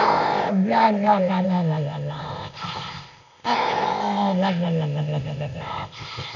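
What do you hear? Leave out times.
A dog growling.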